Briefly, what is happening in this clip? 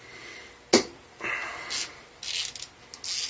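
Scattered faint clicks and scrapes of a small hand driver working the bolts on the metal body of a Kubota three-cylinder diesel's Zexel injection pump as they are loosened.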